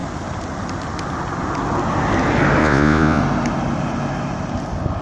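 A car passing by on the road, its engine and tyre noise swelling to a peak about two and a half seconds in and then fading away.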